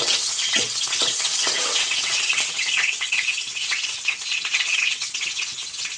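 Onion slices sizzling in hot oil in an iron wok: a steady hiss with many small crackles and pops, easing off toward the end and cutting off suddenly.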